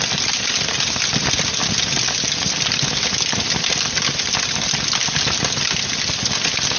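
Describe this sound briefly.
Wood fire burning, with dense irregular crackling and popping over a low steady rumble of the flames.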